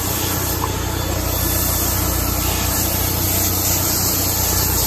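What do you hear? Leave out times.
Carpet pre-spray wand hissing steadily as it sprays cleaning solution onto the carpet, over a steady low hum.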